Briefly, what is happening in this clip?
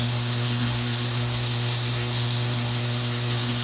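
Steady low hum with an even hiss, unchanging throughout, typical of electrical hum and noise from a sound system.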